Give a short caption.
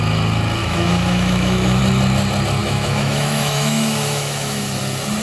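Minneapolis-Moline G1000 pulling tractor's diesel engine working at full power as it drags the sled.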